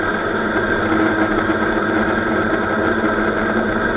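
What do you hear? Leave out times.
Maxi-scooter engine droning steadily at highway cruising speed, mixed with wind and road noise.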